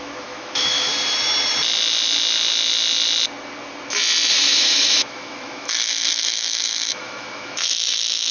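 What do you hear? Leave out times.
TIG welder arc on aluminium, welding a throttle-body adapter flange onto an aluminium intake.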